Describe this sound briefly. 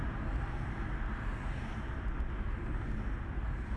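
Steady road noise of a Quest velomobile ridden on a wet road, heard from inside its shell and hood: a low rumble of the tyres carried through the body with a hiss of water and wind, and other traffic mixed in.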